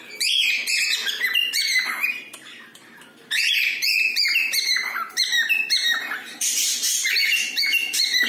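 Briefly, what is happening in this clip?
Cockatiels chirping: bursts of quick, high chirps with short pauses between.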